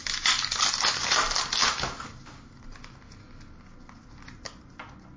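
Plastic wrapper of a hockey card pack being torn open and crinkled for about two seconds, then only a few faint ticks of cards being handled.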